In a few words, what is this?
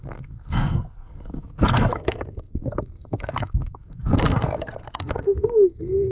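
water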